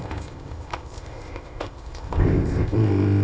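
Scattered sharp clicks and rattles of handling, like keys, for about three seconds. Then a Yamaha YZF-R6's inline-four engine comes in, running with a steady, even note.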